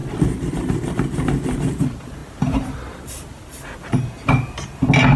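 Soldering iron tip scratched and rubbed in a brass-wool tip cleaner for about two seconds, then small handling ticks on the bench and one louder knock near the end.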